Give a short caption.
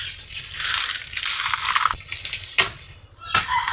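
Wild banana plant's fibrous stem sheaths being peeled away and cut with a machete: a string of sharp cracks and snaps.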